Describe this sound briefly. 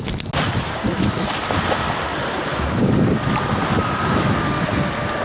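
Small boat under way in choppy sea: heavy wind rushing over the microphone and water splashing along the hull, over the running outboard motor.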